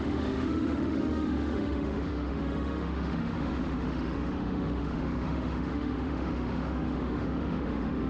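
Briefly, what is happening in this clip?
V16 engines of a 50-foot offshore racing powerboat running hard at speed, their pitch rising and falling with the throttle over a steady rush of water and wind noise.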